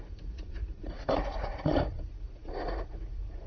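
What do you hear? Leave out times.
Plastic wire-harness connectors being handled and pushed into a washer's control circuit board.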